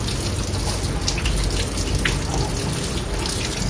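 Kitchen tap running through a spray head into a stainless steel sink as hands rinse a piece of beef under the stream. The water hisses steadily, with small splashes off the hands and meat.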